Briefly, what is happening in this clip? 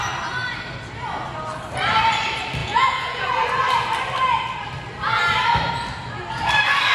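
Indoor volleyball play in a gymnasium: the ball smacked on serves and passes, mixed with players calling out and spectators shouting.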